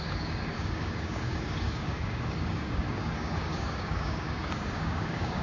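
Outdoor background ambience: a steady low rumble, with faint short bird chirps now and then.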